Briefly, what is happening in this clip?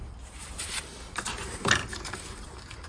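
Scattered small metallic clicks and scrapes of a screwdriver levering under a stuck positive battery-terminal clamp to work it off the post.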